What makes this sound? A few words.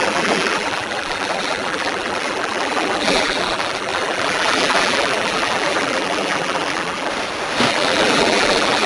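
sea waves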